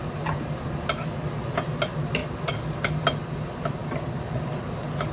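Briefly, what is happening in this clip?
Ginger slices sizzling in a little oil in a nonstick frying pan, stirred with a wooden spatula that taps and scrapes against the pan now and then, over a steady low hum.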